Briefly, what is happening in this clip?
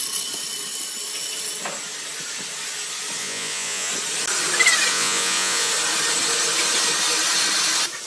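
Wood lathe with a turning tool rasping against the spinning wood, in several stretches that change abruptly from one to the next.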